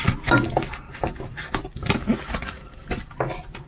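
Scissors snipping and clicking as they cut packaging off a canvas knife sheath, with handling of the sheath in between: a string of small, irregular clicks.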